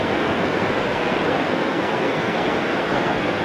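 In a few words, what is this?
spillway water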